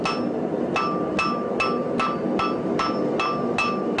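Blacksmith's hand hammer striking a red-hot 4140 steel hammer head on the anvil, squaring its corners. About ten blows come at an even pace of about two and a half a second, each with a short metallic ring.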